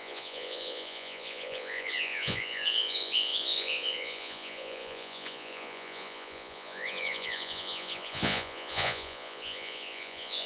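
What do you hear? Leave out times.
Tropical woodland ambience: birds chirping in scattered bursts over a steady high insect whine.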